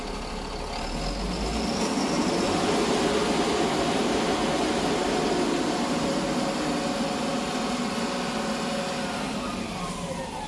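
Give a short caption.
Mahindra Blazo BS4 truck's diesel engine idling.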